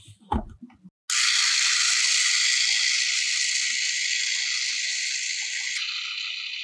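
A short knock about half a second in, then a steady hiss that starts abruptly a second later, slowly fades and thins out about six seconds in.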